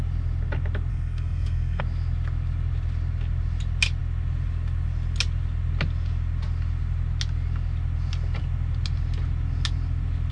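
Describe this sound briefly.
Scattered sharp clicks and taps of a hand driver working the bolts that hold a truck's blower motor in place, about a dozen spread irregularly. Under them runs a steady low engine hum.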